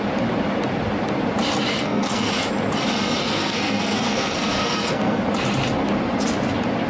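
Small electric gear motors of a homemade wheeled robot whirring as it drives and turns under radio remote control. The whir rises to a higher, steady whine for about two seconds from around two and a half seconds in.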